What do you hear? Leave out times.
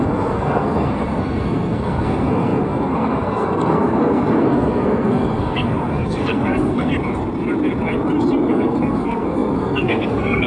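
KAI T-50 jet trainers' single F404 turbofan engines heard from the ground during an aerobatic display.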